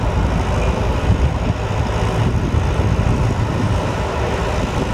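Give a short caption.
John Deere 6310SE tractor's four-cylinder diesel engine running as the tractor drives closer, its steady hum slowly growing louder.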